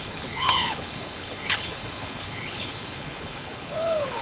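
Near quiet, broken by a few faint animal calls: quick high chirps about a half and one and a half seconds in, and short arching calls, one about half a second in and a lower one near the end.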